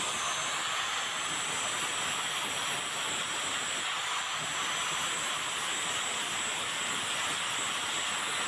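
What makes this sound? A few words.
angle grinder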